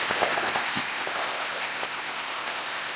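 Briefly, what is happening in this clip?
Small firelighters burning with open flames: a steady soft hiss with a few scattered faint crackles and ticks.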